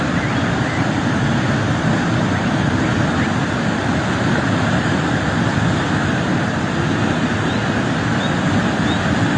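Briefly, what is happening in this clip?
Small mountain waterfall and stream rushing steadily over boulders, a loud, even roar of water.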